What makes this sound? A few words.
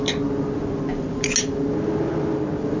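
footsteps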